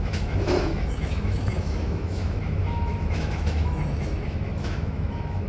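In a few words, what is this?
room rumble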